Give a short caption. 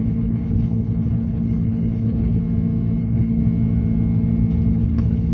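Airbus A330 jet engine noise heard inside the passenger cabin.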